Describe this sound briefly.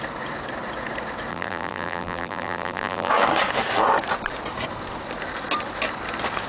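Brass Junghans mechanical wall clock movement being handled, giving scattered sharp metallic clicks.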